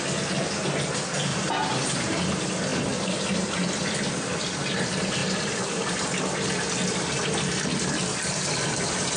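Kitchen tap running a thin stream into a red plastic basin in a stainless steel sink, a steady splashing of water. A brief clatter about one and a half seconds in.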